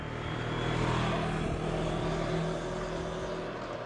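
Moto Morini 6½'s 650cc parallel-twin engine pulling hard as the bike speeds up at road speed, mixed with heavy wind rush on the rider's microphone. It is loudest about a second in and then eases off a little.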